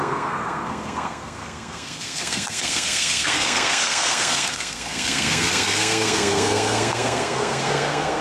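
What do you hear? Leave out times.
Audi A1 1.4 TFSI hatchback's four-cylinder turbo petrol engine revving hard and easing off again and again as the car is thrown through tight turns.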